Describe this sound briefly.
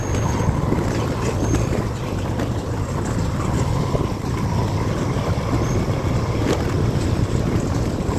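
Vehicle on the move: a steady low engine and road rumble, with wind buffeting the microphone.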